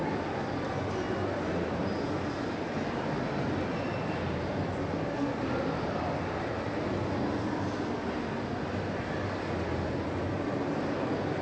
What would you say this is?
Sound effects > Human sounds and actions
Westfield Plaza Bonita Ambience 1
Recorded with Samsung S23 FE at the Westfield Plaza Bonita in April 19th 2025.